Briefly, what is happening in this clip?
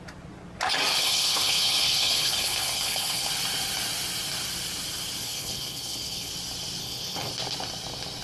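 Instant Pot electric pressure cooker venting steam through its release valve on a quick release.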